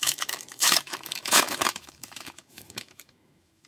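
Foil wrapper of an Upper Deck hockey card pack being torn open and crinkled by hand: a dense crackling with louder rips about one and nearly one and a half seconds in, dying away shortly before the end.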